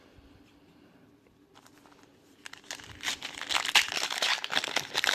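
Foil trading-card pack wrapper being torn open and crinkled by hand. After about three seconds of near quiet, a dense, crackly crinkling begins and keeps going.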